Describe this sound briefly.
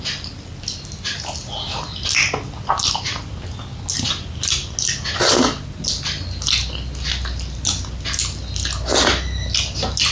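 Close-up mouth sounds of a person eating rice and fish curry by hand.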